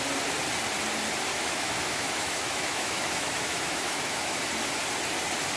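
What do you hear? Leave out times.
Heavy monsoon rain pouring down steadily on trees and foliage, a dense, even hiss with no letup.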